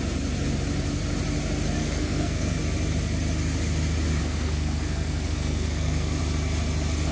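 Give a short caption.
Tractor-powered wheat thresher running steadily: a continuous low engine drone under the whir of the belt-driven threshing drum.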